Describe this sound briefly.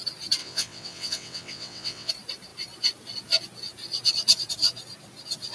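Paintbrush stroking paint onto a model aircraft.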